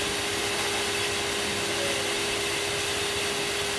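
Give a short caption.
A motor-driven machine comes on abruptly and runs steadily: an even whooshing whir with a steady hum under it.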